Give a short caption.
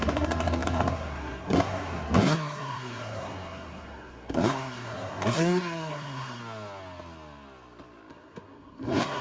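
KTM EXC 200 enduro's 200 cc two-stroke engine idling steadily through its long silencer.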